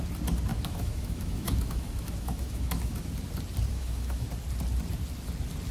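Typing on a Dell laptop keyboard: soft, irregular key clicks over steady rain.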